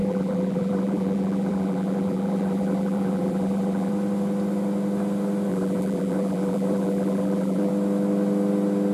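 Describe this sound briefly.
Microwave oven running, heating a sealed bag of frozen fried gyoza: a steady, even hum with no change in pitch or level.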